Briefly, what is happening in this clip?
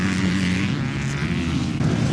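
Motor vehicle engines revving hard, their pitch rising and falling again and again, with more than one engine sounding at once at times.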